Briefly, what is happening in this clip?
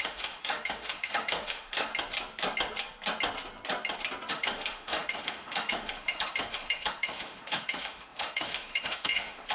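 Hand-pumped bottle jack on a shop press, with rapid metallic clicking and clinking as it presses a front wheel bearing out of its steering knuckle.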